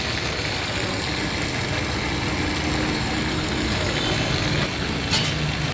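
Water running from a tap onto shredded carrots in a steel bowl, a steady rushing with a low rumble underneath. A sharp click comes about five seconds in, and the sound cuts off about five and a half seconds in.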